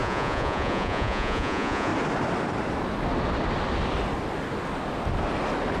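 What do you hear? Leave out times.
Ocean surf: a steady wash of breaking waves that swells and eases, with wind buffeting the microphone.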